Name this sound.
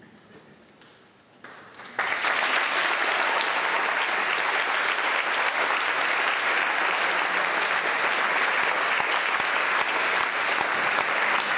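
applause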